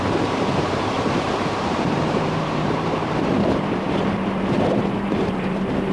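Wind rushing over the microphone at highway speed, over the steady drone of a Harley-Davidson Fat Boy's V-twin engine and tyre noise, with a low hum that shifts in pitch a couple of times.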